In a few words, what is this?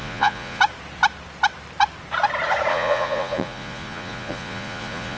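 turkey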